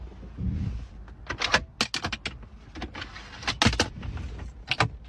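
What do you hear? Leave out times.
A string of clicks and clunks from a car's interior fittings being worked by hand: the handbrake lever, a pop-out dashboard drawer and the glove box latching and opening.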